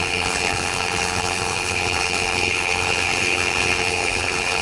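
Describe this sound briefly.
AC TIG welding arc on 1/8-inch aluminum plate from an Eastwood TIG 200 inverter welder: a steady, loud buzz with a high whine, held under the foot pedal as the bead is laid.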